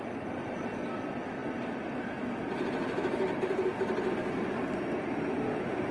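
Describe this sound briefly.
Czech Railways passenger coaches rolling past along the platform track, their wheels making a steady rumble.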